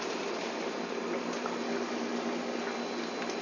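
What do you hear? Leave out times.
Heavy rain falling steadily in a downpour, with scattered faint drip taps.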